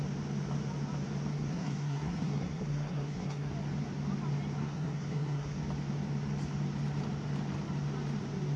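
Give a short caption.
Steady cabin noise of a jet airliner taxiing, heard from inside: a constant low hum with an even rush over it, unchanging in level.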